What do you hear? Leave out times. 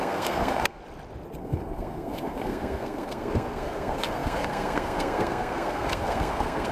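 Steady rush of river water, with the splashing of a swimmer doing front crawl.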